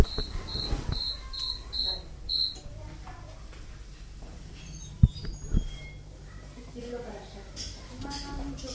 Casa de Gustavo, Montevideo, Uruguay - grillo en casa
after a short state of uncertainty the cricket carries on with it´s concert and the family is preparing dinner